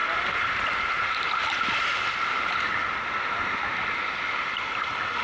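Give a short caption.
Sea water lapping and sloshing against a waterproof camera housing riding at the surface, heard muffled, with a few short splashes.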